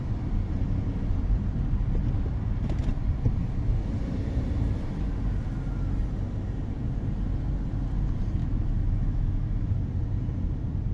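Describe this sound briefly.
Steady low rumble of a car's engine and tyres heard from inside the moving car.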